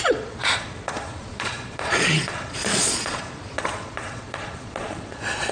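Footsteps on a wooden staircase: a string of light, sharp knocks about every half second, with a brief falling voice sound near the start.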